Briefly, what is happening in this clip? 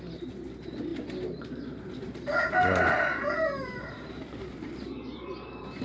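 A flock of pigeons feeding on the ground, with low cooing and wing flaps.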